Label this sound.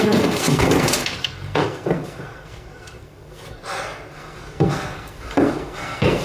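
footsteps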